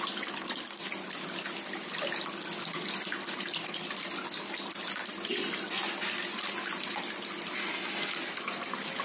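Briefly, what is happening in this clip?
Water from a small cement tabletop waterfall fountain trickling down its stepped tiers into a pebble-lined basin: a steady splashing with many small drips.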